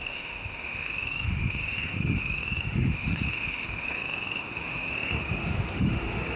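A chorus of frogs calling from a wetland: short trills repeated one after another without a break. An irregular low rumble runs underneath.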